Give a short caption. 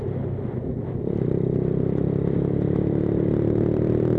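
Junak motorcycle engine heard from on board while riding.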